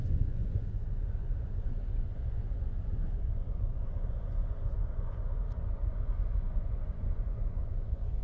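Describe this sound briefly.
Wind buffeting the microphone on a moving ferry's open deck.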